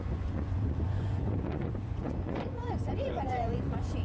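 Wind buffeting the microphone on a ferry's open deck, a steady rushing noise over a constant low rumble. A woman's voice comes in briefly in the second half.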